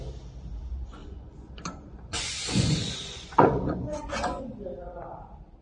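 Thin metal sheet being worked on a magnetic sheet metal brake: a rushing scrape of about a second, about two seconds in, then one sharp metal clank and a few lighter knocks.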